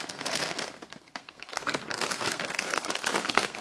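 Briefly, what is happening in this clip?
A ration entree pouch being slid into the bag of a flameless ration heater: dense crinkling of the packaging.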